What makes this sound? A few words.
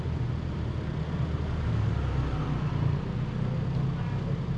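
vehicle engine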